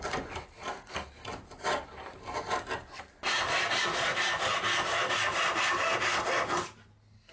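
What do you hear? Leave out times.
Chisel paring out the fibres inside a mortise in a cherry chair leg: irregular short scraping and shaving strokes.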